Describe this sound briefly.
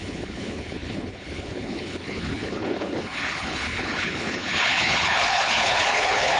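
GWR High Speed Train (InterCity 125) passing at speed: the Class 43 diesel power car running under power, with the rumble of the train on the rails.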